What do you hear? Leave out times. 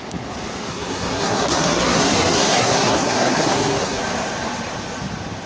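A ChS4 passenger electric locomotive running light past at close range, with wheel and rail noise.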